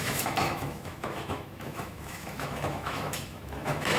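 Cardboard advent-calendar compartment being opened and a product pulled out: scraping and rustling handling noise with a few sharp knocks, the loudest near the end.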